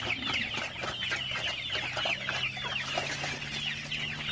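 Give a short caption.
A flock of chickens calling: many short, high calls overlapping without pause, with scattered sharp clicks among them.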